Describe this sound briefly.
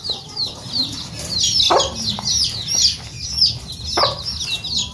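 A brood of chicks peeping without pause: many rapid, high, falling chirps. A Sussex mother hen clucks now and then with short, sharp sounds under the peeping.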